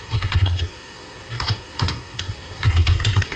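Computer keyboard typing: faint key clicks in three short bursts as a short phrase is typed.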